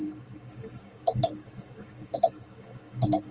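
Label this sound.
computer mouse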